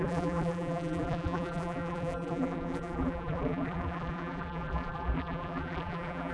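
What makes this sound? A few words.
engine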